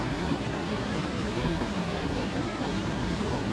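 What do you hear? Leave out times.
Mountain stream rushing steadily, a loud, even wash of water running high.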